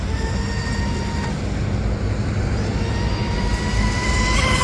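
Electric brushless motor of an RC mono hull boat running at speed, a thin steady whine whose pitch bends up near the end. A steady low rumble runs underneath.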